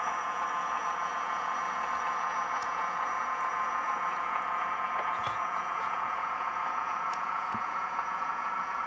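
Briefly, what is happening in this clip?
Tsunami 2 sound decoder in an HO Athearn Genesis SD60E model locomotive playing a diesel engine sound through its small onboard speaker.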